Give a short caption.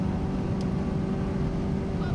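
Peugeot 405 Mi16's 16-valve four-cylinder engine heard from inside the cabin while cruising on a highway, over steady tyre and wind noise.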